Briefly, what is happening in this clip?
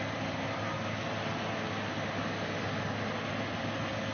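A combine harvester's engine runs steadily.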